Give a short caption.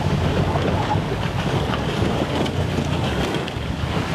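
Water rushing and splashing around a Range Rover Sport as it wades through deep river water, its wheels churning up spray. The noise is steady, with a heavy low rumble.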